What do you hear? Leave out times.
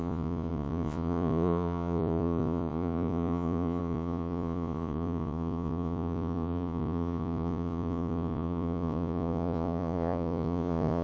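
Dirt bike engine running steadily at low revs, heard from the rider's own bike, with brief rises in revs a few times as it picks its way over rock.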